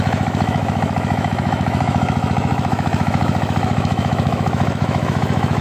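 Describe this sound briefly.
Two-wheel power tiller's single-cylinder diesel engine running steadily under load as it is driven through a wet paddy field.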